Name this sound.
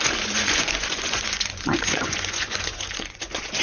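plastic bag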